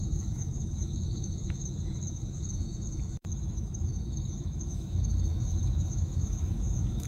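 Insects chirring in a steady, high-pitched pulsing trill over a low background rumble.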